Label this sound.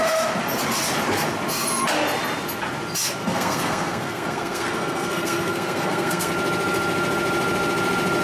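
machinery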